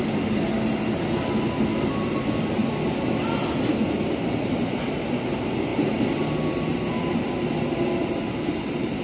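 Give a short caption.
Diesel-hauled passenger train (a CC 206 diesel-electric locomotive with its coaches) running past the platform.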